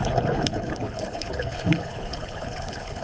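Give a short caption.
Scuba diver breathing through a regulator underwater: a short hiss with each inhalation.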